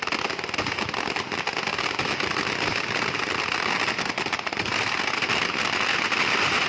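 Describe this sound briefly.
Long ground-level firecracker barrage: rapid bangs so close together that they merge into one continuous, loud crackling din.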